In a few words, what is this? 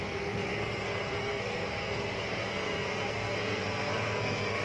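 truck engine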